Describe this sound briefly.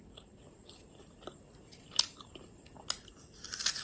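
Close-miked chewing and mouth sounds of a person eating rice and curry by hand, with sharp crunches and wet smacks scattered irregularly throughout.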